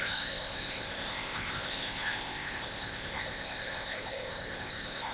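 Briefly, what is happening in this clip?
Blade Nano QX micro quadcopter's small motors and propellers whining in flight, the pitch wavering up and down as the motors constantly adjust speed to hold it steady. A steady thin high tone runs underneath.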